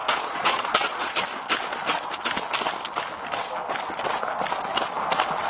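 Running footsteps across grass picked up by a police body-worn camera, about two to three footfalls a second, with the camera and gear jostling on each stride over a steady hiss.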